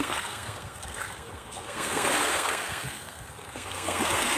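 Sea waves washing in twice, each a hiss of surf that swells and fades over about a second.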